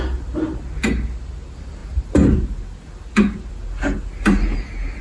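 Brass-dial longcase clock by Thomas Phippard ticking about once a second, with one louder tick a little over two seconds in, as its pendulum is set swinging after the hands were set to time.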